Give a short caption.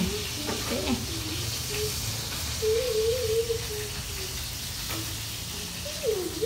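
Baby macaque giving soft, wavering coos in three short bouts over a faint steady hiss.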